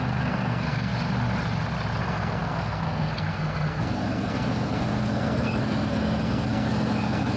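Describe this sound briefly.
M5 Stuart light tank, fitted with new Chevrolet engines, driving by with its engines running steadily and its tracks clattering.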